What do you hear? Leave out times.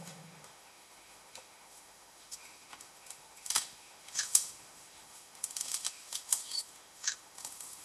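Mopane twigs snapping and cracking as an African elephant strips them from a branch with her trunk.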